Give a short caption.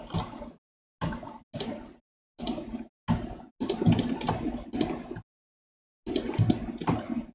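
Irregular bursts of computer keyboard and mouse clicking, each cut off abruptly into silence.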